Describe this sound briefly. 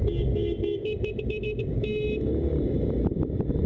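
Motorcycle riding through town streets, its engine mixed with heavy wind rumble on the camera microphone.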